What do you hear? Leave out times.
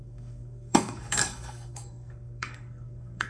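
Hard knocks and clinks of gaming chair parts and tools being handled during assembly.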